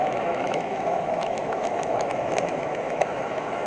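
A model train running along its track, heard from a camera riding on the train: a steady rolling rumble of the wheels with scattered light clicks.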